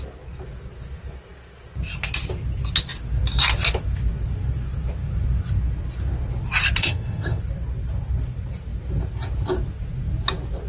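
Small clicks and taps of a marker pen and a small metal square being handled against a wooden pen blank, with the loudest sharp click about seven seconds in. A low steady hum sets in about two seconds in.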